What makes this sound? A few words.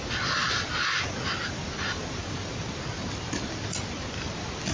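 fabric rustle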